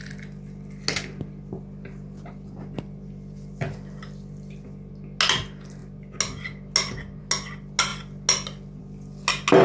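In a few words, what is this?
spoon and bowl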